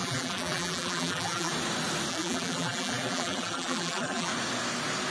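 Competition pulling tractor's engine running at full throttle during a pull, loud and steady.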